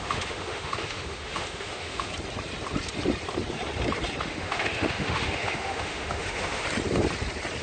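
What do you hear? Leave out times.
Wind buffeting the microphone over the low rumble of street traffic.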